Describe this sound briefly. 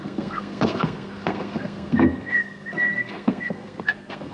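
A string of short, high whistled notes, some wavering or sliding.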